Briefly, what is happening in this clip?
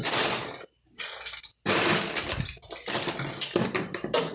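Dry eggshells and dried peels crackling and rattling as they are dropped into a denim jeans leg and packed down, in several stretches with short silent gaps between.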